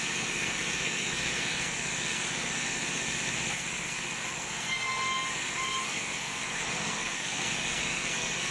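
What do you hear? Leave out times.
Sawmill band saw running steadily with a continuous mechanical drone and hiss.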